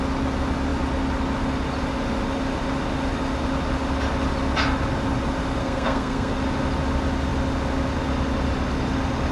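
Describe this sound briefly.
A truck's engine running steadily with a low drone, broken by about five sharp metal clanks from a steel load being rigged and lifted off a flatbed by a crane truck.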